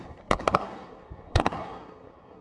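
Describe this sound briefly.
Aerial fireworks going off in quick succession.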